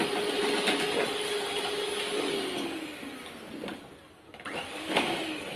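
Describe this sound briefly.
Electric hand mixer beating milk into creamed cake batter in a plastic tub.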